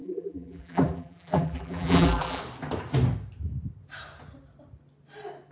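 Hundreds of plastic Rubik's Cubes dumped out of a large wooden-framed mosaic board onto a comforter-covered bed: a knock about a second in, then a rush of cubes tumbling and rattling together for about two seconds before it dies away.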